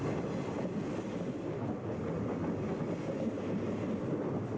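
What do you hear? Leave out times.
Freight train cars rolling directly over the camera, heard from between the rails: a steady rumble of steel wheels on rail, with clattering as the wheels pass over joints.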